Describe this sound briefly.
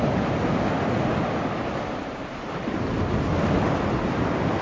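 Ocean surf.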